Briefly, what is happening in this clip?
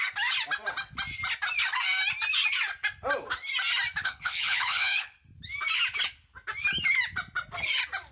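Chickens clucking and calling continuously at close range, with a few short lulls.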